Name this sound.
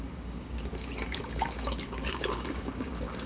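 beer pouring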